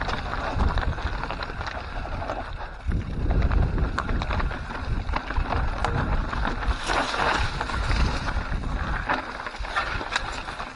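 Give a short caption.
Mountain bike riding down a rocky singletrack: tyres rolling over loose stones, the bike rattling with many small knocks, and wind rumbling on the microphone.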